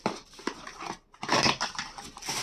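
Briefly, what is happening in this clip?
Plastic packaging crinkling and rustling in irregular bursts as a newly unboxed mini tripod is handled.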